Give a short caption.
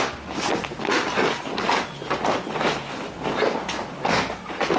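Quick swishes and sharp snaps of a cotton karate gi as strikes and blocks are thrown, mixed with footfalls.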